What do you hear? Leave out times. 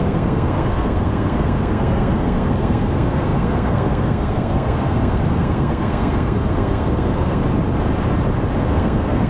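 Steady road noise of a car cruising at expressway speed through a road tunnel: a constant rumble of tyres and wind.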